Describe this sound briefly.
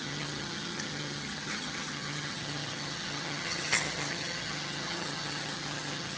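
Engine oil poured from a bottle into a new spin-on oil filter to prime it, over a steady low machine hum, with a few light knocks.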